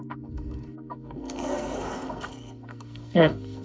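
Fishing reel being cranked as a swimbait is retrieved through the water, a mechanical whirring that swells about one and a half seconds in and then fades.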